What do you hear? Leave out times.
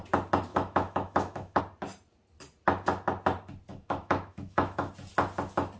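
Cleaver chopping on a wooden cutting board, mincing meat for laab.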